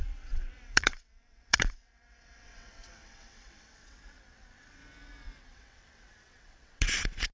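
Two shotgun shots about a second and one and a half seconds in, fired at a flushed pheasant, followed by a longer bang about six and a half seconds in.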